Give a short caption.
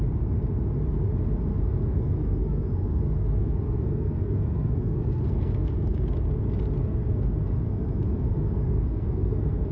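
Steady low roar of an Airbus A220's Pratt & Whitney PW1500G geared turbofan engines and rushing air, heard from inside the passenger cabin during the climb.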